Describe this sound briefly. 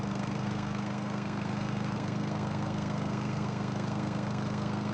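Honda HRB 475 walk-behind lawn mower's 135 cc Honda GXV140 single-cylinder four-stroke engine running at a steady speed.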